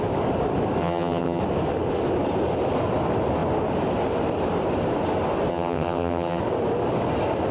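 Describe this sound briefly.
Autorack freight cars rolling past: a loud, steady rumble of steel wheels on rail.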